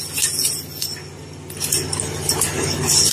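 Scattered sharp clicks and taps over a low steady hum.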